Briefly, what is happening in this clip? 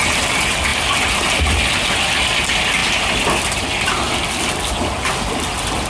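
Green peas frying in a wok of hot oil: a steady bubbling sizzle over the even rush of a commercial wok burner. A few metal knocks of the ladle and wire strainer against the wok.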